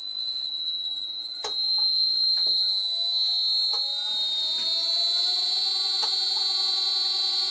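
Lathe's three-phase induction motor run from a cheap NF-9000 variable frequency drive at its default 4 kHz carrier frequency, speeding up: a steady piercing high whistle from the drive's switching, with lower tones rising in pitch as the motor gains speed and then levelling off. This harmonic noise comes from the low carrier frequency.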